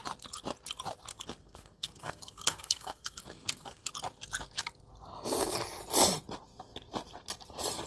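Close-miked eating of rice-noodle soup: wet chewing and mouth clicks, then two long noisy slurps of noodles, about five seconds in and again near the end.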